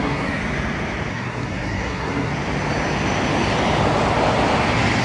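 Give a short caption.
Road traffic: vehicles passing one after another, each swelling and fading over a steady low rumble.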